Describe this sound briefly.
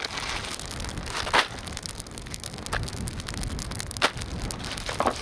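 Rummaging through plastic-bagged food inside a plastic barrel: crinkling and rustling of bags with many short knocks and clicks.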